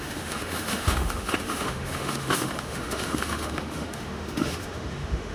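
Light knocks and clatter of split wooden kindling sticks against each other and the stone paving as they are gathered up and one is stood on end, over a steady low rumble.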